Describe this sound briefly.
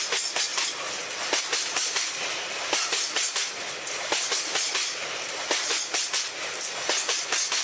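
Freight train of oil tank wagons rolling past close by, its wheels clattering over the rail joints in repeated clusters of clacks over a steady running noise.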